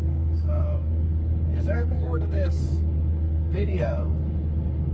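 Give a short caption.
Steady low road and engine drone inside the cabin of a moving vehicle, the loudest sound throughout, with a man's voice speaking in short stretches over it.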